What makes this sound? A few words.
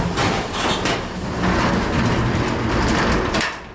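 roll-up door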